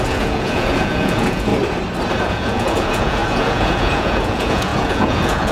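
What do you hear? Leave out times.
Burmese passenger train running along the track, heard from inside the carriage: a loud, steady rumbling rattle with frequent irregular sharp clicks and knocks.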